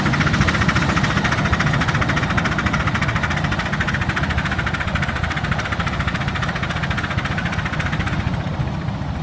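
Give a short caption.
Miniature steam locomotive working a passenger train, its exhaust chuffing in a fast, even rhythm.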